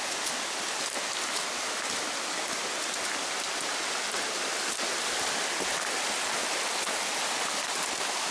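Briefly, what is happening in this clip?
Steady water noise, a continuous even hiss, with scattered small sharp ticks throughout.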